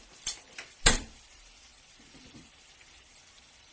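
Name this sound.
spatula and pan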